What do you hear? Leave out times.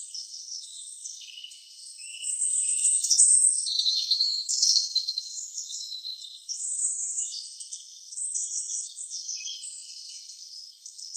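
Many small birds chirping and twittering over one another in a continuous high-pitched chorus, rising and falling in busyness.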